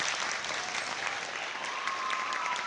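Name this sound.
applause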